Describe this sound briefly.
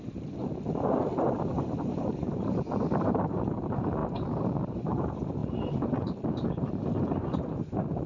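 Steady wind rushing over the microphone aboard a ship under way at sea, a dense rush with no clear engine beat.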